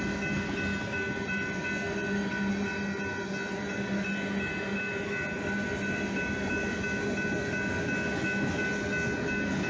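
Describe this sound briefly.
Freight train of tank cars and covered hopper cars rolling steadily past, wheels clattering over the rail joints, with steady high-pitched ringing tones over the rumble.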